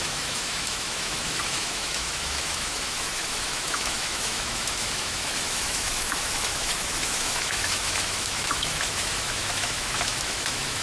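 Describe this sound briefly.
Steady rain falling.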